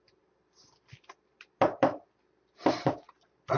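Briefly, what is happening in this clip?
Crinkling and crackling of plastic as baseball cards are handled and sleeved, in irregular bursts.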